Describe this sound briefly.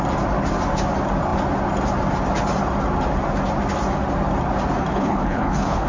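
Steady cabin roar of a Boeing 777-300ER airliner in flight: engine and airflow noise with a low hum underneath, and a few faint clicks.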